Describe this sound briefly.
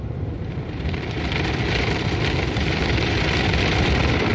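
Automatic car wash heard from inside the car: a steady low rumble of machinery while coloured foam goes onto the windows.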